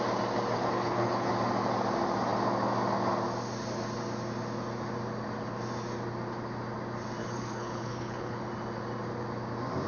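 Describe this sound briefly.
Class 170 Turbostar diesel multiple unit's underfloor diesel engines running steadily.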